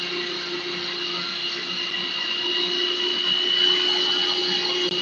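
Food processor motor running steadily with a continuous whine, blending basil pesto.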